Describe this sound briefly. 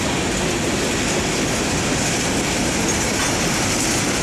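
Freight train passing.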